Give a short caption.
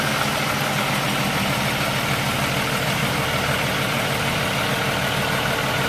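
Diesel engine of a 40-ton Altec crane truck running steadily while the crane works.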